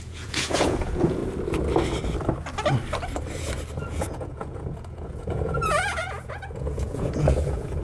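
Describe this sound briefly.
Knocks and clatter of handling as someone gets down under a pickup on a mechanic's creeper.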